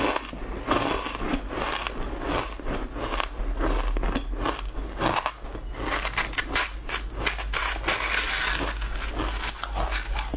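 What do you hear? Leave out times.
Close-miked crunching and chewing of mouthfuls of shaved ice: a dense, irregular crackle of small crunches that never lets up, with a metal spoon digging into the ice in the bowl.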